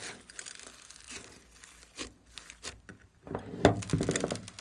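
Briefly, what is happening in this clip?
Hands squeezing, pressing and stretching glossy slime with glitter and beads mixed in: a dense run of sticky clicks, pops and crackles.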